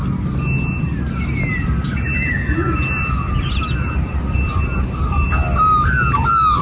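Noisy miner calling: a run of short chirps and gliding whistles, busier near the end. Behind them is a steady low rumble and a thin steady high tone.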